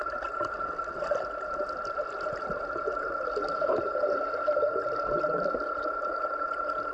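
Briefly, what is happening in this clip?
Underwater sound picked up by a submerged camera: a steady two-tone hum over a wash of water noise, with scattered faint clicks and knocks.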